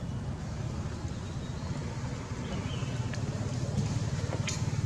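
A steady low rumble that grows louder over the last two seconds, with a few sharp clicks.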